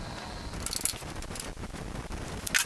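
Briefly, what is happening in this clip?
A filler spreader scraping body filler onto the welded steel wheel arch of a Mercedes W123 front wing: a few short scrapes over faint room tone.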